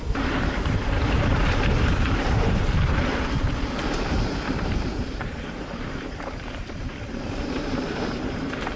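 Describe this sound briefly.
Mountain bike riding fast down a dirt trail: wind buffets the microphone, and tyres and frame rattle and knock over bumps, the noise swelling and easing with speed.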